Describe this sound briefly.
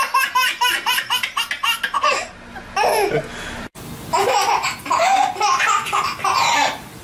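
Babies laughing out loud in long runs of quick, repeated belly laughs, with breaks between clips.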